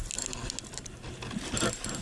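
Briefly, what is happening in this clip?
Rustling and scuffing through tall weeds, with a steady low rumble and scattered clicks and scrapes from a body-worn camera being jostled as its wearer moves.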